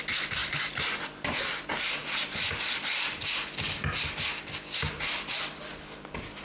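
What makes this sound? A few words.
paintbrush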